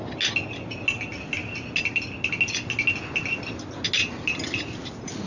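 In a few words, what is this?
tea glass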